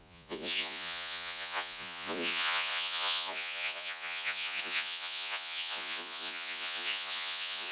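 Raw potato chunks dropped into very hot mustard oil in a wok, sizzling and crackling steadily as they start to fry. The sizzle sets in about half a second in, and there is a sharp knock near the end.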